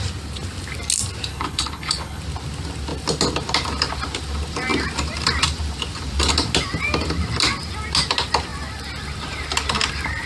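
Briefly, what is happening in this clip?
Sporadic light clicks and taps of hand tools on a plastic panel, a few sharper than the rest, while a freshly drilled hole in the plastic is cleaned up with a round file and a utility knife.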